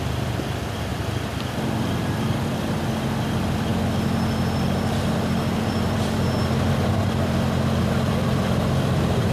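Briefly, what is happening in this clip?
Idling vehicle engine at a roadside scene. It starts as a low background hum.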